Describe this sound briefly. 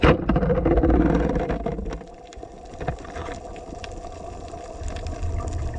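Muffled underwater sound on a submerged camera.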